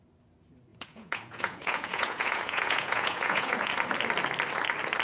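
Theatre audience applauding, breaking out suddenly about a second in and going on as dense, steady clapping from many hands.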